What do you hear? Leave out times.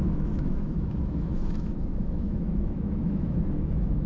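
Steady cabin noise inside a jet airliner taxiing after landing: a low rumble and hum from the engines at taxi power and the wheels rolling over the pavement, with a faint steady whine and a few faint ticks.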